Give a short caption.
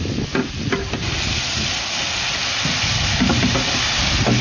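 Spice paste frying in oil in a large steel pan, sizzling steadily, stirred and scraped with a long metal ladle.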